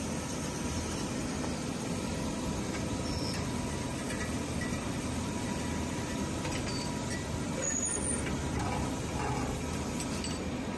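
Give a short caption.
Tannoban hydraulic lathe for bearing rings running, a steady machine hum with a thin steady whine. Sharp clicks and knocks from its loader and tooling come now and then.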